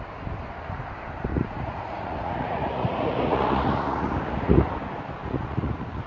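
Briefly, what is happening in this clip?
Wind buffeting the microphone in irregular gusts, with a few sharper thumps.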